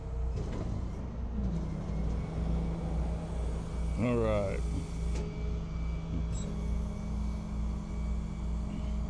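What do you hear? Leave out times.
A vehicle engine idling with a steady low pulsing hum.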